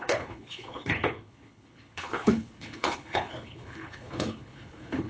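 Dishes and kitchenware being handled at a kitchen counter: a run of irregular clinks and knocks, the loudest about two and a half seconds in.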